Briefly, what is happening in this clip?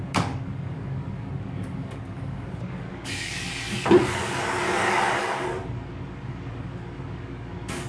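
M8 rail car toilet flushing.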